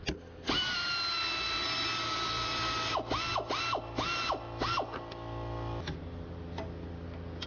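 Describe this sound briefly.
A cordless power tool spins a socket on the air-conditioning compressor's mounting bolts.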